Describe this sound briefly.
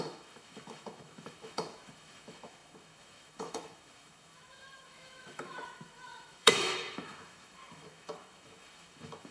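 Small metal clicks and taps as a screw-type wiper-arm puller is fitted and worked on a windscreen wiper arm's mounting stud, scattered irregularly.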